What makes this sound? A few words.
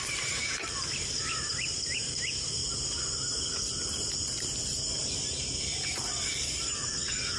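insects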